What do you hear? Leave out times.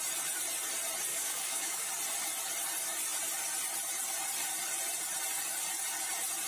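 Sawmill band saw running and ripping keruing timber: a steady, loud machine noise with a hissing cut.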